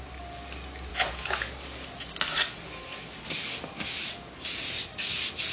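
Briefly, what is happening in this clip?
Trigger misting bottle sprayed again and again over a print coated with GAC 100 acrylic medium, misting it so the medium self-levels.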